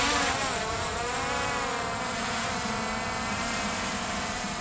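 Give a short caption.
Small quadcopter drone's propellers spinning up and lifting off.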